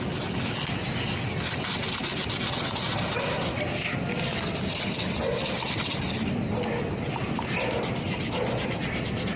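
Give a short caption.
Fine 1000-grit sandpaper rubbed by hand in straight up-and-down strokes on a Honda Beat scooter's metal gear-oil case, a soft steady scraping that rises and falls with the strokes. It is wet-and-dry sanding of the dirty case, ready for metal polish.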